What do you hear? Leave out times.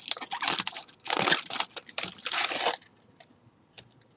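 Cardboard perfume box and its insert rustling, crinkling and scraping as hands work the flaps open and pull the bottle out, in quick crackly handling noises.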